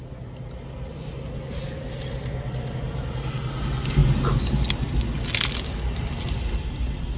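Chewing and a crunchy bite into a hard-shell taco, with a few soft crackles about two, four and five-and-a-half seconds in, over a steady low vehicle rumble.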